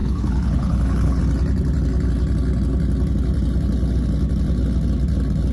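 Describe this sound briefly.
Cammed Ford F-150 SVT Lightning's supercharged 5.4-litre V8 idling steadily through its side-exit dual exhaust.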